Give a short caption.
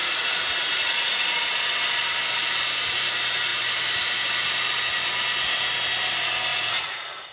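Earthquake 5-ton electric log splitter running.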